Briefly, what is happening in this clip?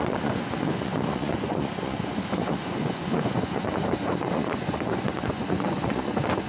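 Wind buffeting the microphone of a phone held on a moving motorcycle, in loud irregular gusts over the steady running noise of the bike on the road.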